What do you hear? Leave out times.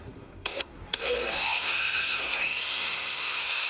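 Power drill with a 1/8-inch bit boring a pilot hole through metal, the first step of a series up to 7/16 inch for thread-cutting bolts. After a couple of light clicks.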